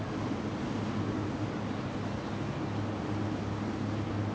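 A cabin cruiser's engines drone steadily under the rush of water from its wake as it runs past at speed.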